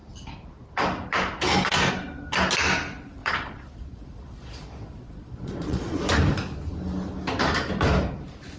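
Glass spice jars with metal lids clinking and knocking as they are set into a pull-out wire drawer basket. After a pause, the metal cabinet drawer slides shut with a couple of solid knocks.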